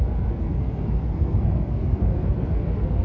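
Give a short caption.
Steady low rumble on the open deck of a car ferry getting under way: the ship's diesel engines working up for departure, mixed with wind on the microphone.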